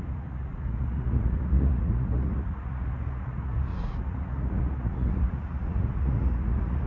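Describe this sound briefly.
Outdoor town street ambience: an uneven low rumble of traffic and wind on the microphone.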